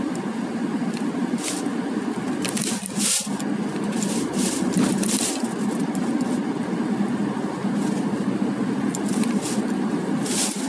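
Steady engine and road noise inside a moving car, picked up by a phone dashcam. Several short hissy bursts break in on top of it, most of them in the first half.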